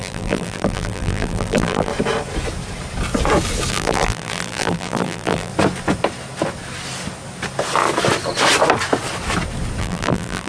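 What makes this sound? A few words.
jigsaw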